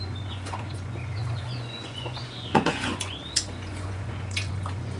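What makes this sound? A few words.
eating sounds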